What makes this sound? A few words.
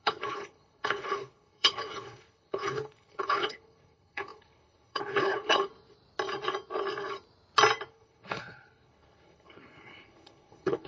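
metal scraping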